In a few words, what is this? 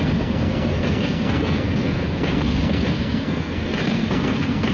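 freight train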